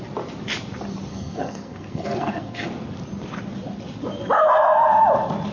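Macaque monkey giving one loud, harsh scream about a second long, starting suddenly near the end, over faint scattered clicks.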